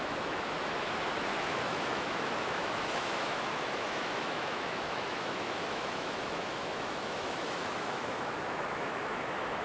Soundscapes > Nature
Calmer North Sea waves rolling onto the shore, steady and relaxing soundscape.